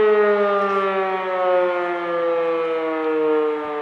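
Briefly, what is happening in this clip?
E57 electro-mechanical siren sounding the German 'Feueralarm' signal.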